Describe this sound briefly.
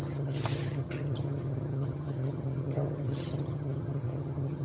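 Someone eating broasted chicken close to the microphone: scattered small crunches, wet clicks and chewing noises, over a steady low hum that runs throughout.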